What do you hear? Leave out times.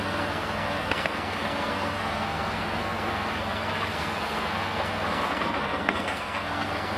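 Cat 390D high-reach demolition excavator's C18 diesel engine running steadily under hydraulic load, with a steady whine through the first part. A few sharp cracks come as its shears break concrete and chunks fall.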